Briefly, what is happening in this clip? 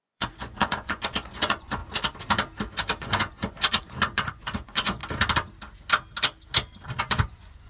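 Ratchet tie-down strap being cranked tight.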